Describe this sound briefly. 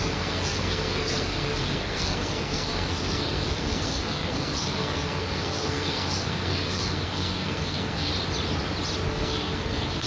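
Small birds chirping in short, frequent calls over faint outdoor background noise.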